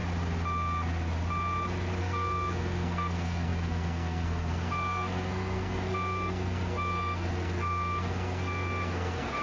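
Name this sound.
bulldozer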